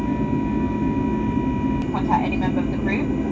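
Steady low rumble of a jet airliner's cabin in flight. A person's voice speaks over it from about halfway.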